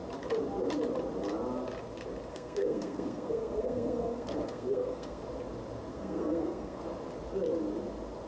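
A dove cooing several times, soft low rolling calls, with faint crinkles of a paper receipt being handled.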